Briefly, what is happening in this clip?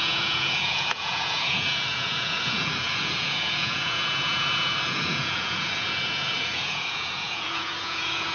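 Handheld heat gun running steadily, its fan blowing a loud even rush of hot air onto a frosted-over refrigerator evaporator coil to melt the ice by hand, the usual fix when a failed automatic defrost has iced up the coil.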